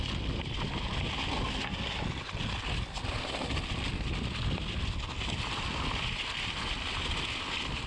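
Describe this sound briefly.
Mountain bike descending a dry leaf-covered dirt trail at speed: steady wind rush on the action camera's microphone, mixed with the rolling noise of the tyres over leaves and dirt and short jolts from bumps in the trail.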